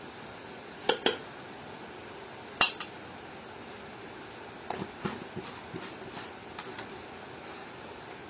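A metal spoon clinking against an aluminium pot and a plastic sugar container as sugar is spooned over cut apples. There are two sharp clinks about a second in, another pair about a second and a half later, then a run of lighter knocks and clicks.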